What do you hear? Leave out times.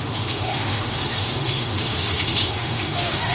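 Water from a garden hose running and splashing off a dog's wet coat onto a tiled floor, steady throughout.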